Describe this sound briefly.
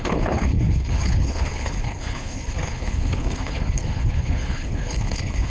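Conway WME mountain bike rolling down a loose dirt downhill trail: a continuous rumble of tyres over dirt and stones and wind on the action camera's microphone, scattered with small clicks and rattles from the bike.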